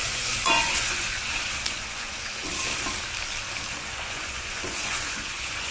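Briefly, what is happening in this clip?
Flat beans and chicken skin sizzling in oil in a kadai, stirred with a wooden spatula.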